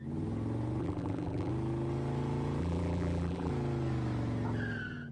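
A car engine revving, its pitch climbing and then easing back, with a short high squeal near the end. The sound is loud and starts and cuts off abruptly.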